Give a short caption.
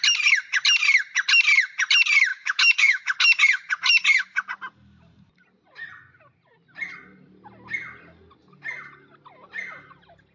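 Grey francolins calling.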